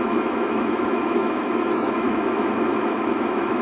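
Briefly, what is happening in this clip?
Portable induction cooker's control-panel buzzer giving many short, high, identical beeps at irregular intervals, some in quick runs, as its touch buttons are pressed while it shows an error code. Underneath is the steady whir of the cooker's cooling fan.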